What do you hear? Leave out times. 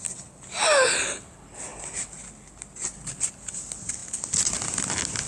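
Rustling and clicking handling noise from a phone's microphone being held and moved, with a few short, wavering vocal sounds from a child.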